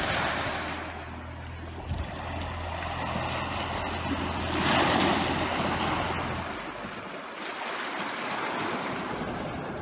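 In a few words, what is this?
sea waves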